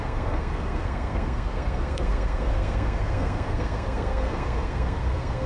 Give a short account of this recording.
Cathedral renovations after the big fire in 2017 and the city noises.